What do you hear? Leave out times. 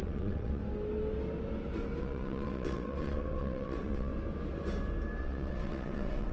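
Inside a city bus under way: a steady low road-and-engine rumble.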